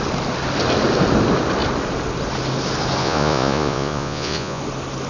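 Sea waves washing onto a shingle beach, with wind buffeting the microphone and a steady low hum underneath.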